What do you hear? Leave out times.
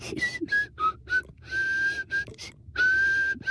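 An old man whistling a slow, breathy tune through pursed lips, in a string of held notes that step up and down in pitch.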